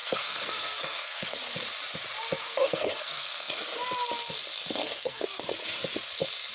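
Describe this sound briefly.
Chicken pieces and spices sizzling in hot oil in a black iron kadai, with a steady hiss. A spatula is stirring them, scraping and knocking against the pan many times.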